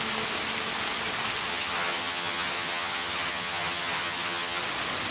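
Steady rain, an even hiss with faint drop ticks scattered through it.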